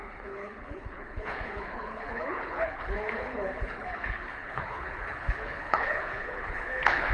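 Ice hockey rink during play: a background of spectators' voices chattering, broken by a few sharp knocks of sticks and puck. The loudest knock comes just before the end.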